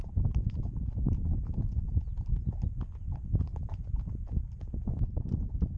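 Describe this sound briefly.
A ridden horse's hooves clopping steadily on a stony dirt track, heard from the saddle, over a constant low rumble.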